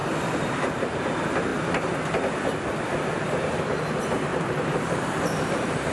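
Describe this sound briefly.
Steady din of a car assembly line: machinery noise with faint clatter and occasional clicks.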